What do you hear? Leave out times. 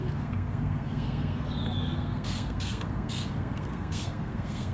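Birds calling over a steady low rumble.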